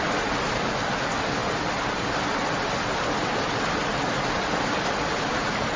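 Steady rain falling on wet asphalt pavement: an even hiss of many drops with no single loud impacts. It cuts off abruptly at the end.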